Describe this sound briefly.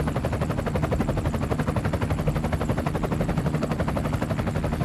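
Helicopter in flight.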